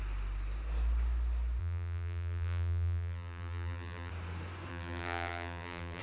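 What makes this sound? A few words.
truck engine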